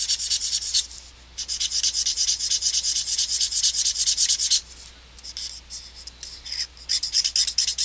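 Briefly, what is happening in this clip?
Marker nib rubbing on paper as an area is coloured in with quick back-and-forth strokes.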